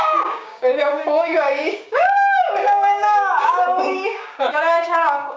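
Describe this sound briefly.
Women's voices talking excitedly in high pitch.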